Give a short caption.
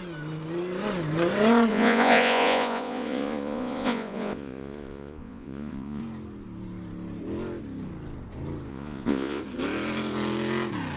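Off-road rally cars, among them a Toyota Hilux rally-raid truck and side-by-side buggies, accelerating hard on a dirt course, their engines revving up and down through the gears.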